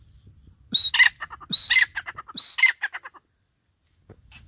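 Grey francolin calling: three loud phrases in quick succession, each opening on a high whistle and breaking into a rapid chatter of notes, then trailing off.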